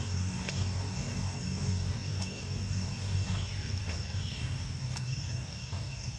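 Outdoor ambience: a steady high insect drone over a low hum, broken by a few sharp clicks and, about three seconds in, two short falling calls. The sound cuts out briefly near the end.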